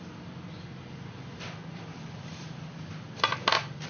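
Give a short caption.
Dog eating from a shallow metal tray.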